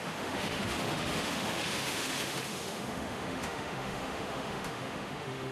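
Small sea waves breaking and washing up over a sloped concrete seawall, with a louder surge of surf about half a second in that then eases back to a steady wash.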